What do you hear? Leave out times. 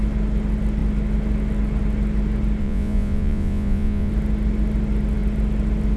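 Alexander Dennis Enviro400 MMC double-decker bus engine heard from inside the passenger saloon.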